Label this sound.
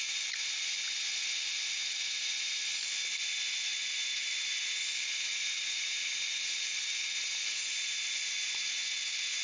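hiss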